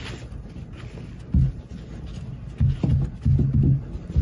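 Paper towel rustling and soft handling sounds as hands pat and shift strawberries on it, with a few dull low thumps in the second half.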